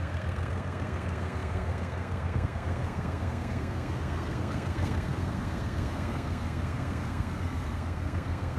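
A bus's engine running with a steady low hum as the bus wades through deep floodwater, with water rushing and splashing along its side.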